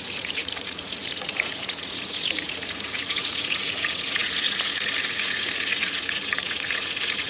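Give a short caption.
Hot oil sizzling and crackling as pieces of food shallow-fry in a nonstick wok, with a spatula stirring and lifting them out.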